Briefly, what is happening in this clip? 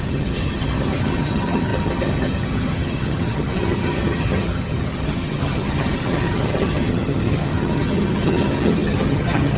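CSX freight train's tank cars and covered hoppers rolling past: a steady rumble of steel wheels on rail, with repeated clicks as the wheels cross rail joints and a faint high wheel squeal.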